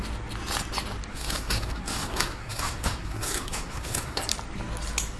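Scissors snipping and chewing at a tough paper courier packet, with crinkling of the wrapping between cuts. The thick packing resists the blades and won't cut through easily. A low steady hum runs underneath.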